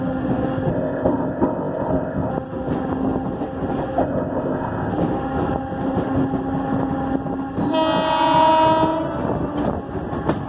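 Mumbai suburban electric local train running, with a steady hum and wheels clicking over the rails. About eight seconds in, a train horn sounds for about a second and a half.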